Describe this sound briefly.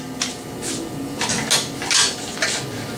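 Parts of a CNC router kit being handled and fitted: a string of irregular sharp clicks and knocks.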